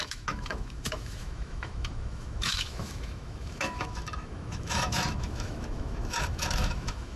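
Old PVC pipe being cut by hand: scattered sharp clicks and cracks of the plastic, the loudest about two and a half and three and a half seconds in.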